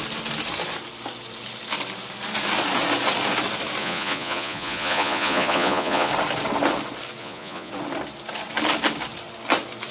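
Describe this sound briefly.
Bagless upright vacuum cleaner running over carpet, sucking up scattered sequins, confetti and small wooden squares that clatter and rattle up through the nozzle into the dust cup.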